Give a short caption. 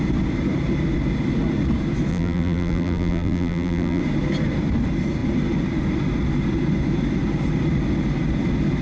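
Boeing 737-800's CFM56-7B turbofan engines running at taxi power, heard inside the cabin: a steady low rumble with a thin steady whine over it.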